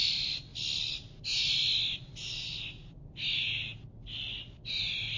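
Baby birds fallen from the nest giving loud, raspy begging calls, one after another with short gaps, about seven in a row, as they are hand-fed.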